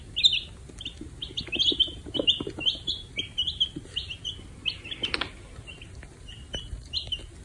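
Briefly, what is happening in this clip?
Five- and six-day-old baby chicks peeping.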